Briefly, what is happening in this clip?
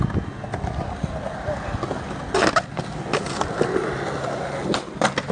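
Skateboard wheels rolling on concrete, with sharp clacks of the board now and then.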